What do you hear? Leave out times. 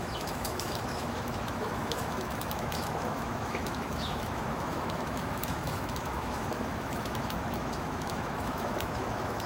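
House sparrows pecking cracked corn and milo off concrete: scattered light taps and clicks.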